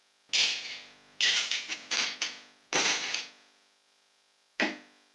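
Plastic wall switches being handled on a wooden workbench: several short clicks and knocks in small clusters as the switch plates are picked up, turned over and set down.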